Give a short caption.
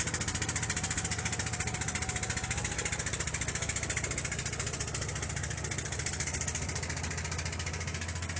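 An engine running steadily: a low drone that shifts in pitch a few times, with a hiss over it.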